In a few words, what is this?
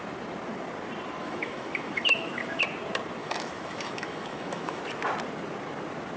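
bird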